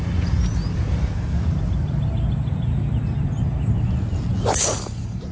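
A golf club striking the ball once, a single sharp crack near the end, over a steady low background rumble with a few faint bird chirps near the start.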